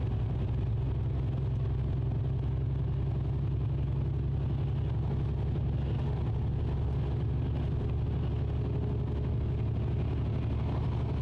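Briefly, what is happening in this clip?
Steady drone of a lorry's diesel engine and its tyres on a wet motorway, heard from inside the cab while driving at speed.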